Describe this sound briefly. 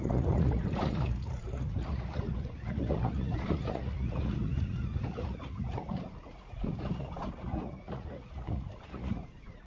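Wind buffeting the microphone aboard a small fishing boat at sea, a gusting low rumble that swells and fades, mixed with the knock and splash of water against the hull.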